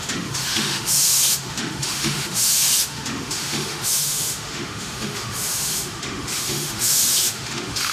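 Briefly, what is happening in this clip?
Rotary pouch-filling and sealing machine for washing powder running steadily.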